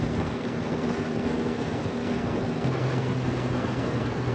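Tiller-steered outboard motor driving a small skiff at speed, a steady engine hum under wind and water noise; a deeper engine note comes in about two and a half seconds in.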